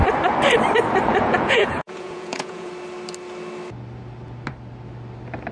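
A quick run of short clicks and rustles. Then quiet room tone with a low steady hum, and a few faint clicks as hands handle a black plastic hard-shell case.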